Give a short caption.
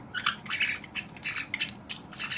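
Two white-bellied caiques squabbling over a toy.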